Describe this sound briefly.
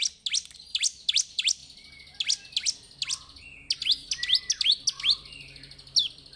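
Bar-winged prinia (ciblek) singing vigorously.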